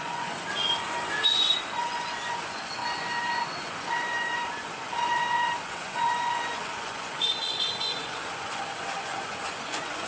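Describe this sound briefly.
Mixed road traffic of trucks, motorcycles and auto-rickshaws running.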